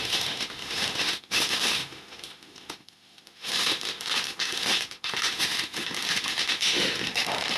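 Clear plastic packaging crinkling as hands handle a boxed toothbrush pack. It comes in irregular bursts of rustling, with a short pause a little before the middle.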